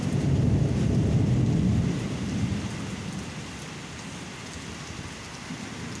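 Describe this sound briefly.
Steady rain falling during a thunderstorm.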